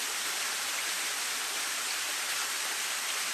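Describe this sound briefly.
Whole potatoes sizzling and bubbling in hot oil in an iron wok over a wood fire, over the steady rush of a small waterfall.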